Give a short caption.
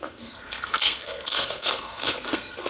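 A person chewing and biting food.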